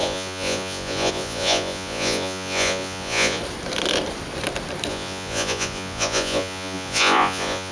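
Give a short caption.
Hand screwdriver driving a No. 6 by 1/2-inch pan head sheet metal screw through an aluminum wheel bracket into wood: a run of faint, uneven clicks and ticks as the screw is turned.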